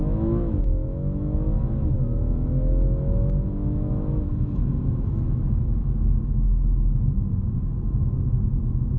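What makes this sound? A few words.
car engine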